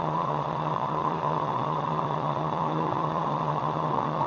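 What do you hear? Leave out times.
Aquarium equipment running: a steady low hum under an even hiss.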